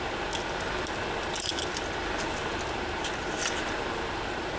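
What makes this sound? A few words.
keys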